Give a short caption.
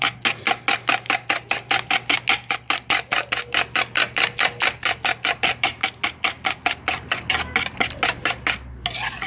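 Wire balloon whisk beating eggs and flour in a plastic bowl.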